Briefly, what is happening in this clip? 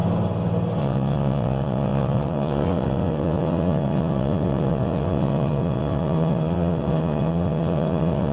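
Case 4890 tractor's diesel engine running steadily under load, pulling a disk chisel plow, heard from inside the cab.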